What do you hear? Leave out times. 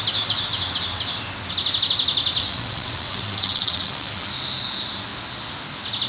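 Small birds singing outdoors.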